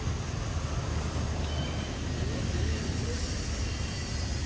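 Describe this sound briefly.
Steady low rumble under an even hiss, with no distinct separate sounds standing out.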